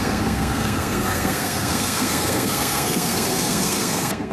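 Steam locomotive and its carriages passing close alongside: a steady rumble of wheels on rail under a continuous hiss. It cuts off suddenly near the end.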